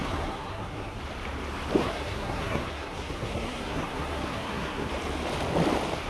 Praia Henriqueta Catarina - R. da Alegria, 18 - Lot. Nova Itaparica, Itaparica - BA, 44460-000, Brasilien - low tide
Gently rolling waves on the beach at low tide.